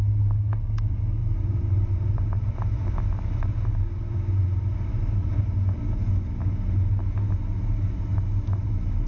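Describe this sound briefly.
Jeep Wrangler TJ driving off-road over a muddy, snowy dirt track: a loud, steady low rumble from the vehicle, with scattered clicks and knocks throughout.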